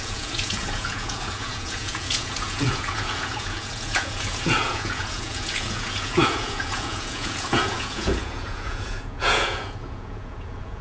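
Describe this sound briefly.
Water running from a tap into a sink while a man splashes it on his face.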